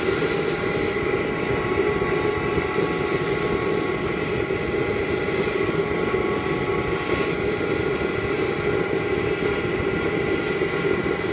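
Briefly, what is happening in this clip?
Small forced-air waste-oil stove built from a fire extinguisher, burning steadily: a continuous combustion roar with several steady whining tones over it.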